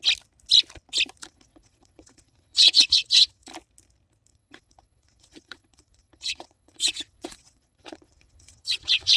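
A flock of Eurasian tree sparrows chirping in quick runs, densest about two and a half seconds in and again near the end, with sharp taps and crunches as they peck seeds on a wooden feeder tray.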